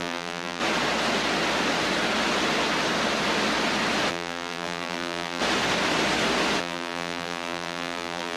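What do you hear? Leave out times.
Steady rain: a constant, even hiss with no separate drops or thunder standing out.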